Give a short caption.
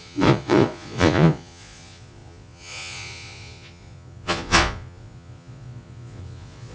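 A bathroom door being handled.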